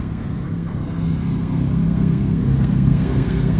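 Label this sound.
motor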